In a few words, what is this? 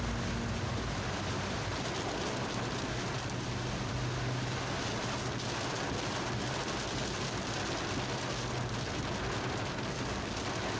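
rain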